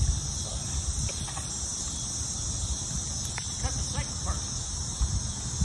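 Insects chirring steadily in a high, even chorus, over a low, uneven rumble.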